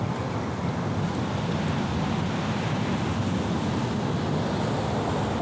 Matoska Park - Matoska Park Part 2
The sound of a warm March day at Matoska Park in White Bear Lake, MN
15 March 2022, ~14:00